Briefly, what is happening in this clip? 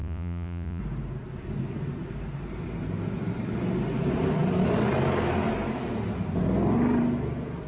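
Ford Mustang GT's 5.0-litre V8 through its quad-tip exhaust, loud and echoing in a concrete parking garage.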